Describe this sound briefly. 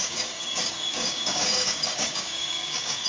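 Bosch electric hand mixer running at speed, its twin beaters whipping egg whites toward soft peaks in a glass bowl: a steady whir with irregular rattling from the beaters.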